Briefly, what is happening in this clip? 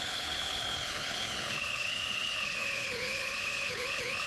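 Cordless drill spinning a 22 mm metal hole saw through the lead terminal connector of a forklift battery cell, a steady whine.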